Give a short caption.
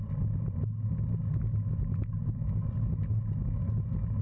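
Loud, steady low rumble of wind and road vibration on a bicycle-mounted camera's microphone while riding in a pack.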